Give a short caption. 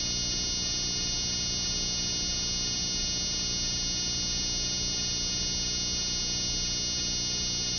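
Steady hiss and low electrical hum from the playback of a blank stretch of videotape, with no programme sound.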